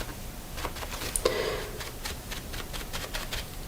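A crumpled paper towel rubbed and dabbed over a gel printing plate, working in wet acrylic paint: faint papery rustling and scrubbing strokes, one a little louder about a second in.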